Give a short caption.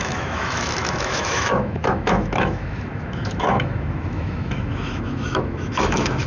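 Razor blade scraping paint off a car's body panel in quick, irregular strokes, the old base coat lifting and peeling away easily under the blade.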